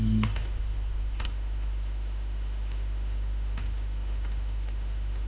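Computer keyboard typing: scattered, irregular key clicks as code is entered. There is a brief hummed voice sound at the very start, all over a steady low electrical hum.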